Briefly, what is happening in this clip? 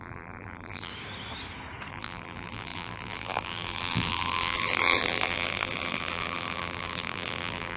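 A vehicle passing by.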